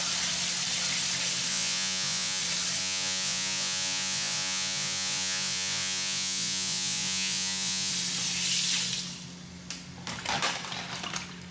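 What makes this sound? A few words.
faucet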